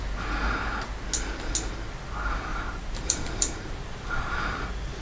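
Push button of an Olight Javelot Mini flashlight being clicked to cycle its modes: several sharp clicks in two short clusters about two seconds apart.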